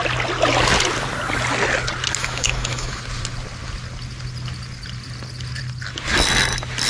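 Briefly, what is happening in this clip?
Stream water running and gurgling, with handling noise and wind on the microphone of a head-worn camera.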